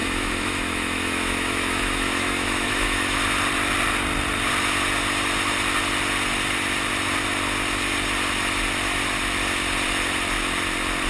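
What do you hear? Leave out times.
Suzuki DR-Z dual-sport motorcycle's single-cylinder four-stroke engine running at a steady cruise, with a steady rush of wind and tyre noise over gravel.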